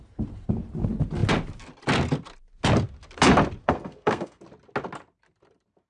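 A run of irregular heavy thuds and bangs, loudest in the middle, dying away and stopping about five and a half seconds in.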